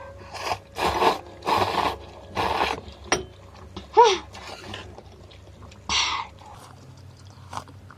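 A person slurping thick kalguksu noodles in four quick loud slurps, then a short hum about halfway, another slurp a little later, and soft chewing and mouth clicks to the end.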